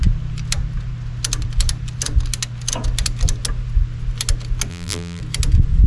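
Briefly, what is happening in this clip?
Ratchet strap's ratchet clicking as its handle is cranked to tighten the strap, the clicks coming in quick runs with pauses between strokes, along with a few dull thumps.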